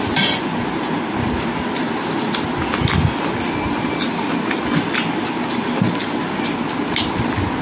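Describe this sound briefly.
Scattered light clicks and scrapes of fingers against a stainless steel plate while rice is eaten by hand.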